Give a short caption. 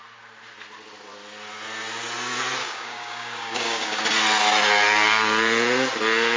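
Single-cylinder 500cc hill-climb motorcycles. One accelerates hard through the gears, its engine note rising and dropping back at each of several upshifts.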